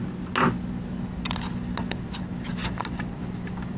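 Light clicks and taps from handling a laptop's screen panel and hinges, with a short scuff about half a second in and pairs of sharp clicks around the middle, over a steady low hum.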